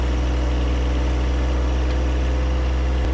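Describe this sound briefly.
John Deere 1023E compact tractor's three-cylinder diesel engine running steadily.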